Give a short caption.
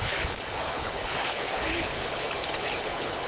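Wooden sticks clicking and knocking against each other, with cord rustling, as bank line is wrapped around each stick to lash a stick table top to its frame.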